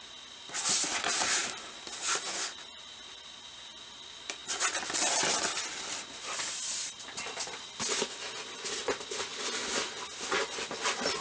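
Cardboard plastic model kit box handled by hand: rubbing, scraping and light knocks in several bursts, with a sudden break about two and a half seconds in.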